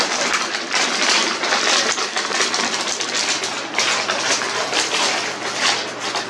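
A paper receipt being crinkled and twisted in the hand, a continuous rustling crackle with many sharp snaps.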